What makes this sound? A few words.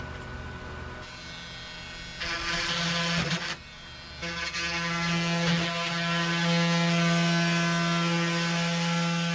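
power tool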